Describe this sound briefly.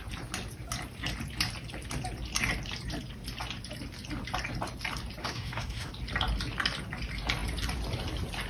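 A litter of young puppies lapping and chewing food from a muffin tin: a faint, constant patter of small wet clicks and smacks.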